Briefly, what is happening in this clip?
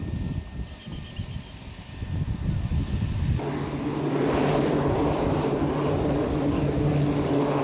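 Small twin-engine propeller plane's engines running.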